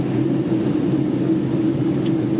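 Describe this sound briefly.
Steady low drone of a Boeing 757-200's jet engines and airflow, heard inside the passenger cabin in flight.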